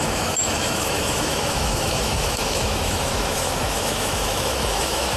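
Melted butter and oil sizzling gently in a cast iron wok, a steady soft hiss with a light click a little under half a second in.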